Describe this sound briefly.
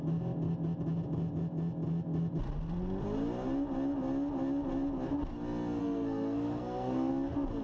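Honda Integra's four-cylinder engine, heard from inside the cabin.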